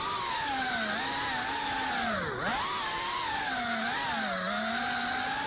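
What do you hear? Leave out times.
FPV drone's electric motors whining loudly, the pitch rising and falling with the throttle.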